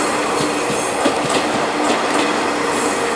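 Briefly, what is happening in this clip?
Taiwan Railway EMU3000 trainset, hauled by the E237 electric locomotive, rolling slowly past the platform as it arrives, with steady wheel-on-rail noise.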